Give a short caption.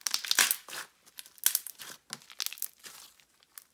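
Hands squeezing, stretching and folding a thick, holdable slime, giving dense runs of sticky crackles and small pops.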